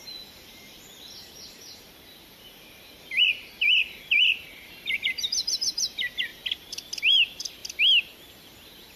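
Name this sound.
bird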